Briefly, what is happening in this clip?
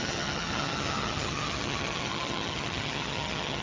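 Jet airliner engine running.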